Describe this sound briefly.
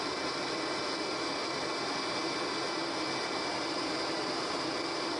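Kirby Diamond Edition upright vacuum's motor running steadily, with a rush of exhaust air blowing from its filltube. The loud, even rush carries a thin, steady high whine.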